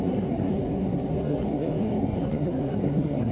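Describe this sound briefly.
Motorboat underway: a steady engine drone with a low rush of wind and water.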